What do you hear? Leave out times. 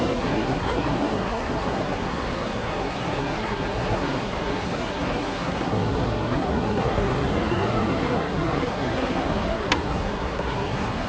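Ocean surf breaking and washing up the sand in a steady rush.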